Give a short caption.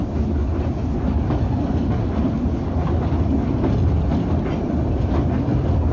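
2 ft gauge narrow-gauge train carriage running along the track: a steady rumble of wheels on rail with scattered clicks throughout.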